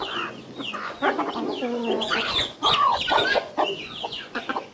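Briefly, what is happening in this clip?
Poultry feeding on scattered rice. A brood of guineafowl keets peeps constantly in high, quick calls, and hens cluck lower. Many short sharp taps run through it, from beaks pecking grain off the hard ground.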